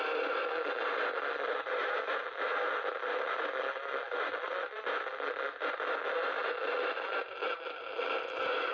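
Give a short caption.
Audioline CB radio's speaker giving a fluctuating hiss and crackle of band noise on channel 17, with no clear voice coming through.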